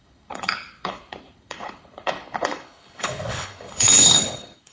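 Light handling clicks and rustles, then a metal hand tool clinking once with a short ring about three and a half seconds in.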